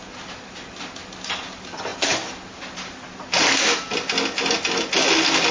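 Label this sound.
sewing machine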